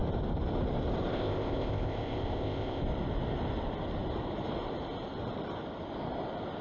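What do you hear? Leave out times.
Waves breaking and washing over a rock ledge, with wind buffeting the microphone.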